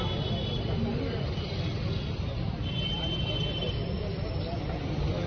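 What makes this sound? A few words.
traffic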